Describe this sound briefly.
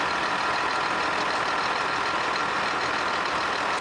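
John Deere tractor's diesel engine idling, a loud, steady running sound.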